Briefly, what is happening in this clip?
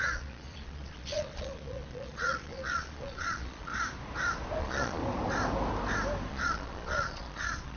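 American crows cawing, in quick runs of several caws at a time, repeated throughout.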